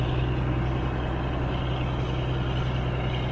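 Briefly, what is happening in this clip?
Tugboat's diesel engine running steadily under load as it tows a barge: a constant low drone.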